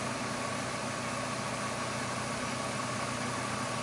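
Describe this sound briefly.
Food processor motor starting up with a rising whine, running steadily as it blends almonds, garlic and oil into a purée while water is added.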